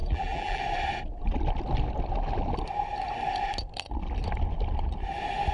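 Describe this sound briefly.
An underwater diver breathing on a regulator.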